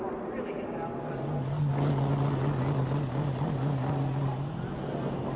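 A vehicle engine droning steadily at a low, even pitch over a noisy rumble, starting about one and a half seconds in and easing off near the end.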